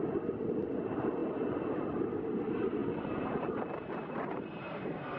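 Boeing 767 twin-engine jet airliner climbing out low overhead just after takeoff, its engines giving a loud steady roar with a faint high whine on top. The deep part of the roar eases about three and a half seconds in as the higher part of the sound grows.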